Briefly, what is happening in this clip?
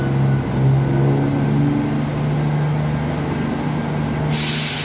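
East Midlands Railway Class 170 Turbostar diesel multiple unit departing from the platform.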